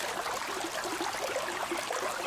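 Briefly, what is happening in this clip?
Shallow forest stream trickling over pebbles and stones, a steady sound of running water.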